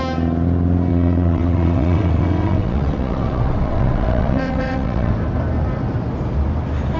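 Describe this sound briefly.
Heavy trucks' diesel engines rumbling as they pull away, with truck horns sounding several times.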